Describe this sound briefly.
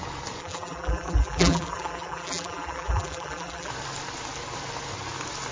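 Gulab jamun dough balls deep-frying in hot oil in a steel kadai: a steady sizzle of fine bubbling.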